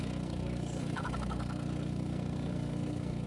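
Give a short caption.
Outrigger boat's engine running steadily while the boat is under way.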